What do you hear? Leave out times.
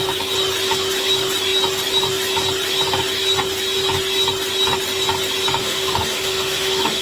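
Electric mixer running steadily at high speed, most likely whisking eggs for the sponge batter, with a constant whirr and whine.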